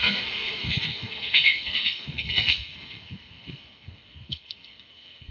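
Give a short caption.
Express train passing at speed.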